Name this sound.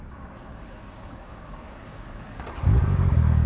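motorcycle engine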